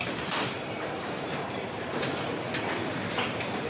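Car-factory assembly-line din: a steady noisy rumble with scattered clanks and knocks, the loudest about half a second in.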